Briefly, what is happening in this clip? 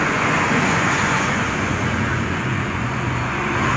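Steady background noise with a faint low hum and no distinct knocks or clicks, like traffic or a motor running at a distance.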